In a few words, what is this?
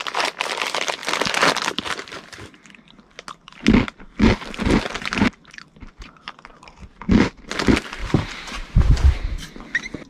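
snack eating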